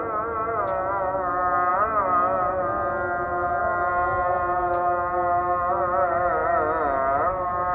Marina Kalkan, Turkey - 915c Muezzin call to prayer (early morning)
Recording of an early morning call to prayer
AB stereo recording (17cm) made with Sennheiser MKH 8020 on Sound Devices MixPre-6 II.